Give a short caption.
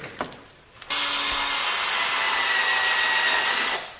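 Scattered light clicks and knocks of parts being handled.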